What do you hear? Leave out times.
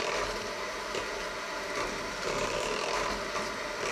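Electric hand mixer running, its steady motor whine under the irregular scrape and clatter of the metal beaters churning a liquid mixture against the sides of a stainless steel bowl.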